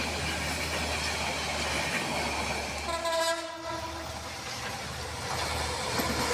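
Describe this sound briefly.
Bangladesh Railway intercity passenger carriages passing close by: steady rumble and clatter of wheels on the rails.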